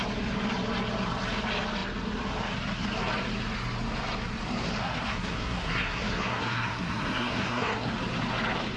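Propeller plane passing over, its engine running steadily with a low drone under a loud, even rush of noise.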